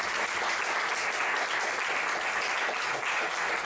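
Audience applauding steadily, the thanks-for-the-talk applause at the close of a lecture.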